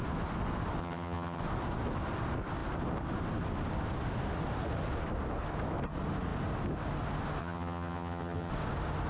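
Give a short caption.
Honda CB400 Super Four's inline-four engine running at a steady cruise, mixed with heavy wind rush on the microphone.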